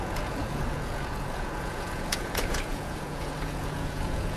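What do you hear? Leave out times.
Bicycle riding noise.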